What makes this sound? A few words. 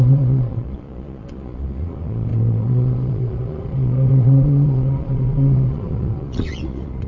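engine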